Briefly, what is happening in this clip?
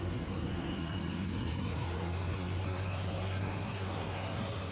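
An engine drones steadily over the noise of surf breaking on the beach.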